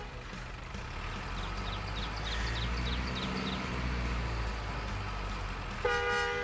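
Truck engine sound droning low and steady, with a short horn blip at the very start and a louder horn toot of about a second near the end.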